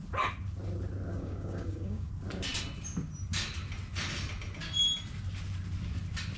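Alaskan Klee Kai puppies playing: one sharp yip about half a second in, the loudest sound, then a short high-pitched squeal near five seconds, with brief scuffling noises between. A steady low hum runs underneath.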